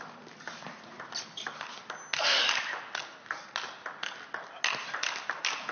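Table tennis rally: the ball clicks sharply and irregularly, several times a second, as it strikes the rackets and the table in turn.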